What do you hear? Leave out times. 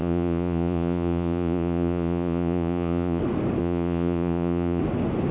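Steady cabin noise of a Boeing 737-700 in flight, heard from a window seat over the wing: a deep, even drone of its CFM56-7B turbofan engines and the airflow past the fuselage.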